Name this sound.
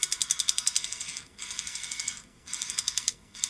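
gear motor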